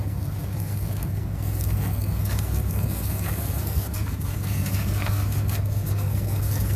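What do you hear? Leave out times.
Water hissing out of a hand spray nozzle on a hose fed from a pressurised solar shower tank (a black pipe charged with air to about 28–30 psi).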